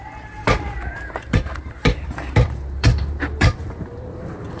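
A run of about seven sharp knocks, irregularly spaced over about three seconds, over a faint low hum.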